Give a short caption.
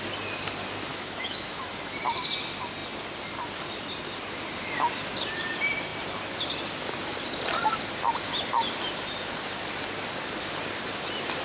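Scattered short bird chirps and calls over a soft, steady outdoor hiss.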